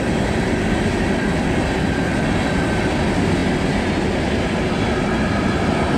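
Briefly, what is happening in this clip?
Freight locomotive air horn sounding several blasts at a grade crossing.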